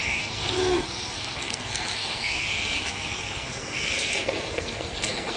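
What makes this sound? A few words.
animal calls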